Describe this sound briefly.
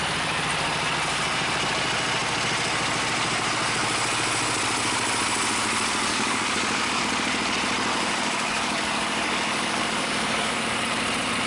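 An engine running steadily.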